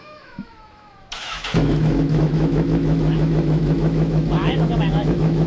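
A 2016 Honda CBR1000RR SP's inline-four engine starts up about a second in and settles into a loud, steady idle through an aftermarket SC-Project carbon slip-on exhaust.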